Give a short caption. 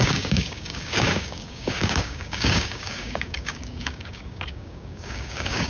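Irregular crunching and rustling with sharp snaps, as sticks and branches are handled and broken.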